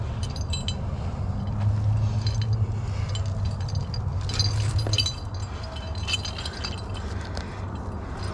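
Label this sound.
climbing gear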